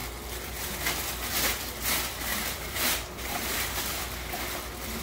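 Thin polyethylene plastic bag crinkling and rustling as it is pulled off a coffee maker, in irregular bursts that are loudest in the middle.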